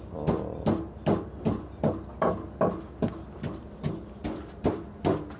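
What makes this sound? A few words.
mortar and pestle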